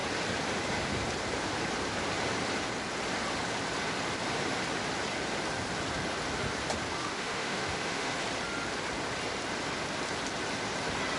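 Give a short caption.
Heavy rain pouring down onto a water-covered street, a steady rushing hiss that does not let up.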